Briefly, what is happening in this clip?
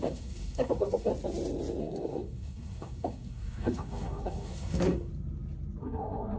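Chickens clucking, a rooster and hens, with low calls coming on and off. There are a few sharp knocks.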